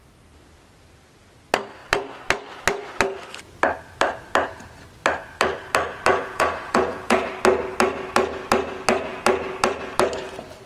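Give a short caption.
Wooden mallet driving a chisel again and again, chopping out a dovetail groove along a timber floor joist, with the wood cracking as chips come free.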